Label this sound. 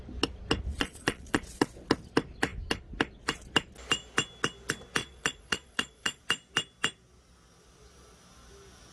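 hammer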